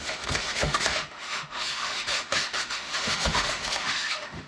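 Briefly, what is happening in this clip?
A metal utensil stirring a thick, creamy mixture in a plastic mixing bowl, scraping and knocking against the bowl's sides.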